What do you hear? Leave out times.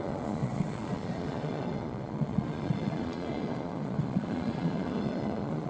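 ЭП20 dual-system electric locomotive and its double-deck passenger coaches passing.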